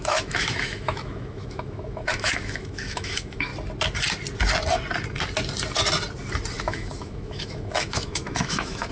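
Small scissors snipping through a folded sheet of printed paper, in short runs of crisp snips with pauses between.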